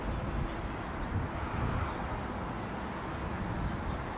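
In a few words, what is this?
outdoor ambience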